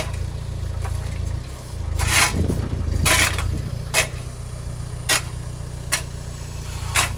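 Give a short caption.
Small four-wheel-drive tractor's engine running steadily, driving its rear-mounted backhoe as it digs soil and swings a loaded bucket over to a trailer.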